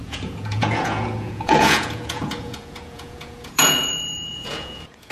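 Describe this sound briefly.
Plastic bread bag crinkling as it is handled and opened, with several knocks and clatters of kitchen handling.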